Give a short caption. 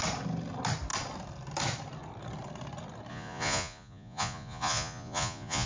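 Beyblade Burst spinning tops, one of them Union Achilles A5, clashing against each other and the plastic stadium wall.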